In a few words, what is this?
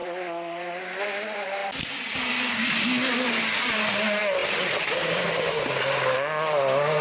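rally car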